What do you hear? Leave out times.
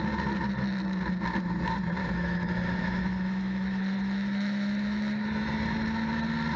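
A Mitjet race car's engine, heard from inside the cockpit, running hard under load.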